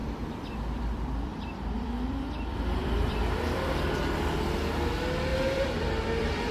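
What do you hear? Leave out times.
Kawasaki ZX25R's 249 cc inline-four engine revving high in the distance.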